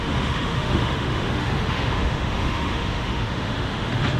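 Steady rush of strong wind, around 27 knots, buffeting the microphone over the wash of waves and water past the hulls of a sailing catamaran running downwind at speed.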